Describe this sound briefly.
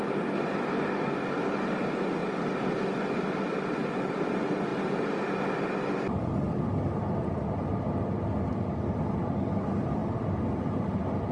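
2001 Audi A4 2.8 Quattro driving at road speed, heard from inside the cabin: steady tyre, road and engine noise.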